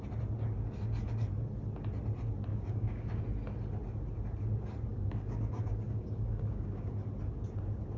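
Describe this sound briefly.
Coloured pencil scratching across paper that is wet with ink wash, in many short irregular strokes, over a steady low hum.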